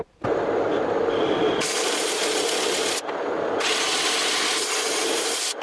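Weiler LZ280 metal lathe running with its chuck spinning while a tool is hand-fed into the spinning workpiece. A steady machine hum sits under a cutting hiss that grows brighter in two stretches, about one and a half seconds in and again about three and a half seconds in.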